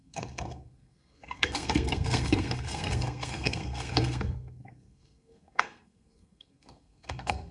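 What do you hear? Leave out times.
Electric meat grinder running, its auger crushing and grinding a chocolate-filled wafer ice cream cone, with a crackling crunch over the motor's steady hum.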